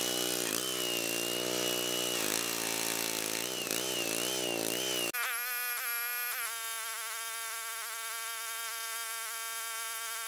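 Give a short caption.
Pressure washer running steadily while spraying, its motor and pump making a steady pitched drone with a thin high whine.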